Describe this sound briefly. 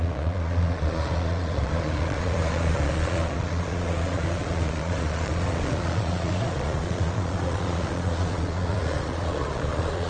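A pack of dirt late model stock cars racing, their V8 engines running hard together in a loud, steady drone.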